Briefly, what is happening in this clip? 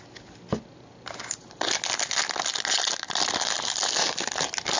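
Foil wrappers of 2018 Panini Prizm Racing trading card packs being torn open and crinkled in the hands.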